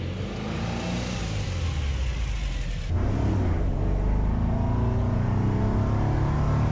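1968 VW Bus's air-cooled flat-four engine pulling the bus along, heard from inside the cab. It jumps louder about two and a half seconds in, its note climbs as it accelerates, and it falls near the end.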